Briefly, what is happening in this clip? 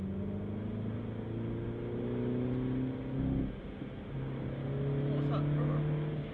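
Mini Cooper S's 2.0-litre turbocharged four-cylinder engine accelerating, heard from inside the cabin.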